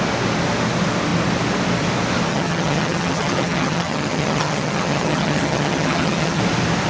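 N700 series Shinkansen trainset rolling past at close range, a steady rushing noise of wheels and running gear.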